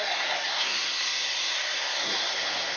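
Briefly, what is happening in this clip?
Small saddle-tank steam locomotive standing in steam, with a loud, steady hiss of escaping steam.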